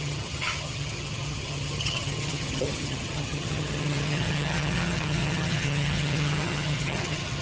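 Pork patties and slices sizzling on a flat-top griddle, with a few light clicks of metal tongs. A low rumble swells in the middle and eases off near the end.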